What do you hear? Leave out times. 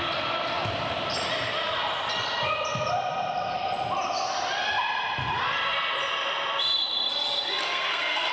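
Basketball bouncing on a wooden court during play, with players' voices calling out, echoing in a large sports hall.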